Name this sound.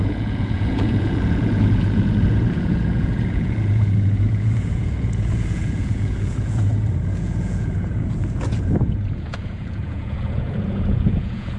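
outboard motor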